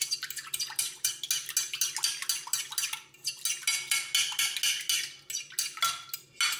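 A fork whisking milk and egg in a glass Pyrex dish: rapid clicks of the tines against the glass, about five strokes a second, with a short break about three seconds in.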